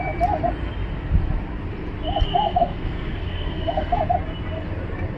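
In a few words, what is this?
dove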